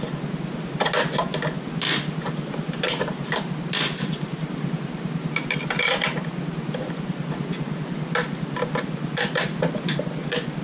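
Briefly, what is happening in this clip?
Hard plastic clicking and clacking as an automatic card shuffler's housing and its batteries are handled.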